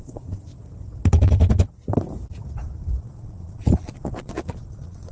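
Small workshop handling noises from leatherworking on a bench: a quick rattle of about ten sharp clicks about a second in, then scattered single taps and knocks.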